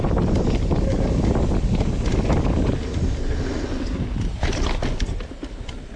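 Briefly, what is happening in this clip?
Mountain bike running fast down a dirt trail: a steady rush of tyre rumble, bike rattle and wind buffeting the camera microphone.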